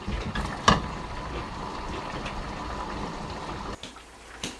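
Steady low room rumble with one sharp clink of tableware about a second in. After it drops near the end, a few light clicks of metal chopsticks against dishes.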